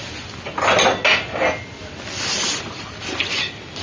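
China cup and saucer clinking as they are handled and lifted out of a glass display: a few sharp clinks about a second in, then quieter handling.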